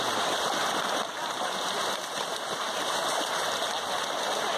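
A packed shoal of catfish thrashing and splashing at the surface as they feed on gathiya thrown into the water. The result is a steady, dense churning splash made up of many small slaps.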